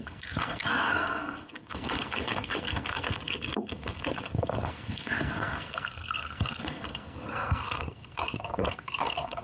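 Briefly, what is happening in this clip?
Close-miked eating sounds: wet chewing and liquid sounds from eating squid-innards soup, with many irregular sharp clicks.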